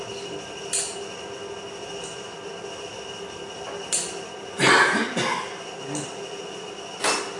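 Brief rustles and scrapes of a cloth-wrapped roll being pressed and handled on a cutting board, the loudest a little past halfway. Under them runs a steady mechanical hum with a faint whine.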